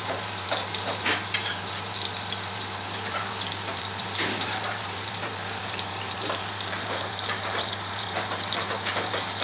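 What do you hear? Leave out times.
Minced-meat shami kebab patties sizzling steadily as they shallow-fry in hot oil in a frying pan.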